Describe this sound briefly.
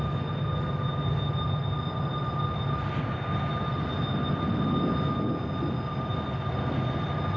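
Double-stack intermodal container cars rolling past: a steady rumble of wheels on rail, with a continuous high-pitched squeal of wheel flanges grinding against the rail on the sharp curve.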